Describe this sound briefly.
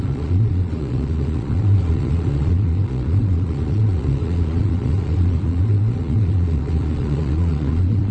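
Large Daewoo forklift's engine idling, a steady low drone with a slight regular pulse.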